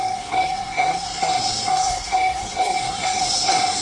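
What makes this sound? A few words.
level crossing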